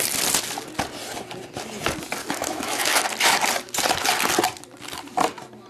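Clear plastic shrink-wrap and foil card packs crinkling as a trading-card box is unwrapped and opened and its packs are handled, in irregular crackly bursts that thin out near the end.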